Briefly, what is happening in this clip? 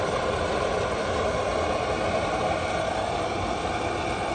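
Eastman Kahuna gas wok burner.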